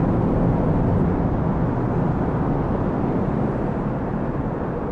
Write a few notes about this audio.
Rio Grande Interstate 40 Underpass accessed via Gabaldon Place. Recorded on Tascam DR-100MKII; Fade in/out 30 seconds Audacity, all other sound unedited.